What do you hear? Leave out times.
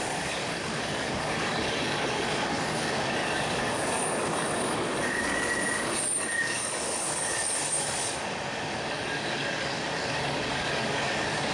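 Tank cars of a freight ethanol train rolling past close by: a steady loud rumble and clatter of steel wheels on rail, with a few brief high-pitched wheel squeals.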